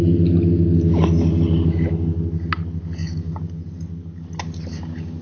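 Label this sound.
mechanical hum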